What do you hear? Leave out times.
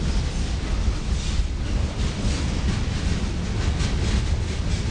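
Freight train cars rolling past at steady speed: a continuous rumble of steel wheels on rail with constant clicking and clattering as the wheels cross rail joints.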